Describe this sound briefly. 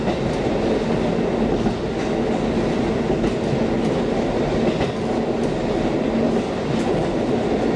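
KiHa 40-series diesel railcar under way, heard from inside the car. The diesel engine runs with a steady hum while the wheels click over the rail joints.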